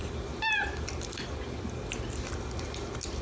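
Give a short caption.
Capuchin monkey chewing cake.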